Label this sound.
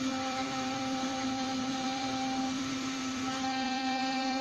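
CNC router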